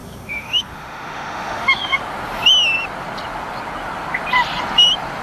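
Bald eagles at the nest giving a string of short, high, thin chirping calls, several dropping in pitch, the loudest about two and a half seconds in, over a faint steady hiss.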